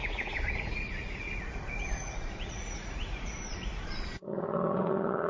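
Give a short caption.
Small birds chirping in a forest, with short high notes repeated in quick runs.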